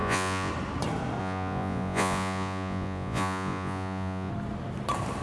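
Badminton racket strings striking a shuttlecock: five sharp pings about a second apart, ringing briefly in a large echoing hall.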